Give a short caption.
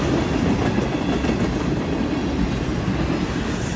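Freight train passing behind two diesel locomotives, CN 8829 and BCOL 4642.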